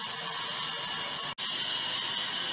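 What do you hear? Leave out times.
Sawmill band saw cutting through a log: a steady, high hissing whine.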